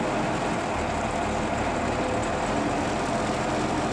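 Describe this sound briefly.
Engine of a four-wheel Ardco Rolligon all-terrain vehicle idling steadily.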